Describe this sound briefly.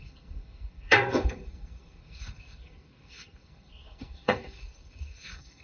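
Steel shovel scooping loose sawdust and tossing it into a wheelbarrow: a few quiet scraping rustles.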